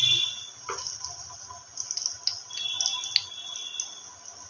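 Potato pakoras frying in shallow oil in a pan, with small scattered crackles and pops.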